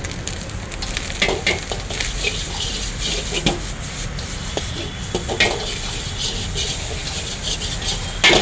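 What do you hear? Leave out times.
Long metal spatula scraping and clattering against a large wok as rice and noodles are stir-fried, over the steady sizzle of the frying.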